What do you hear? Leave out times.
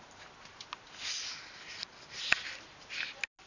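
Bichon Frisé dogs moving about on a towel and wooden floor.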